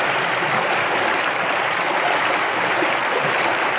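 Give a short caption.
Shallow stream running over rocks, a steady rush of water.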